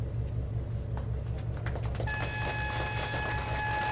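A ferry's horn sounds one steady blast of about two seconds, starting about halfway through, as the ship is sent off on its first sailing. Hand clapping and a steady low engine rumble run under it.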